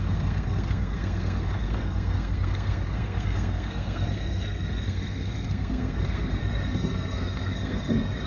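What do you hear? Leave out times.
Diesel engine of road-works machinery running steadily, a continuous low drone.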